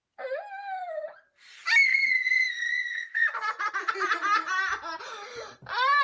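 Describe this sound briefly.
A child screams into a stethoscope's chest piece.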